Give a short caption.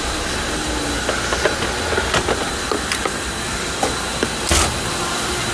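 Light metal clicks and knocks from a Matco steel tool cabinet as things are stowed on its shelves.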